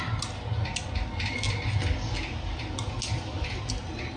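Scattered light clicks and scrapes of a metal hobby knife prying at the open phone's motherboard and frame, several irregular ticks a second, over a steady low hum.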